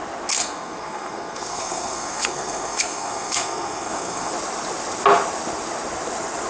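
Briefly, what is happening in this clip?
Radioshack butane soldering iron being lit: a few sharp clicks from the lighter.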